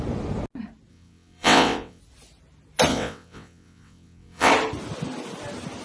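Three sharp hits, each dying away quickly, spaced a little over a second apart; the first and last are the loudest. After the last, a steady low hiss.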